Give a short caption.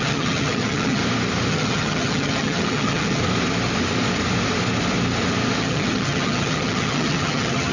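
Heavy truck's diesel engine idling steadily, with an even low pulsing.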